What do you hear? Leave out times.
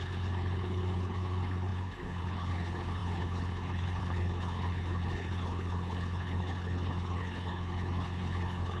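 Mahindra tractor's diesel engine running steadily under load while it drives through loose dirt with a box blade.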